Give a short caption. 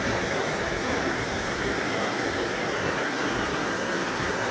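Stream water rushing over rocks, a steady even rush.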